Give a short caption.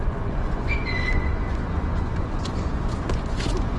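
City street ambience: a steady rumble of traffic.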